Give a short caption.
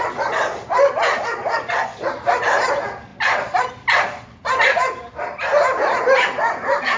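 Dogs barking.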